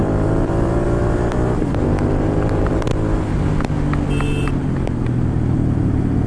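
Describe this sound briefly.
Royal Enfield Continental GT 650's parallel-twin engine accelerating through the gears.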